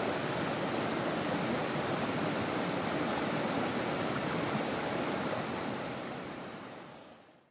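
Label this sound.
river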